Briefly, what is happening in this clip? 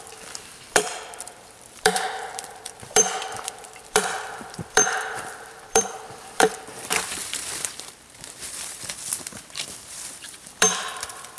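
Hatchet chopping into a wooden log.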